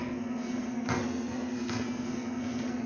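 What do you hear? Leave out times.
Taekwondo speed kicking.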